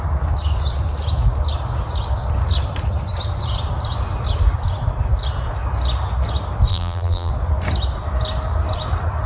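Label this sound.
bird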